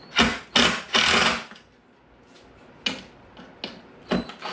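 Cordless drill driving wood screws through the chair arm into pre-drilled holes, in three short bursts in the first two seconds, the last one the longest. A few light clicks and knocks follow.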